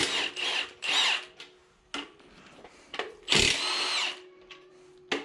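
Milwaukee Fuel cordless power tool spinning in short bursts on the bearing cap bolts of a Ford 8.8 rear differential, loosening them. It gives three quick bursts at first, then one longer burst of about a second near the middle, with light clicks in between.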